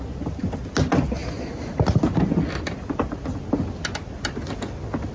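Scattered sharp clicks and light taps of pliers and wire being worked against a scooter's plastic front panel as the cracked panel is stitched together with wire. The loudest pair of clicks comes about half a second in, with a quick run of clicks just past two seconds and a few more ticks later.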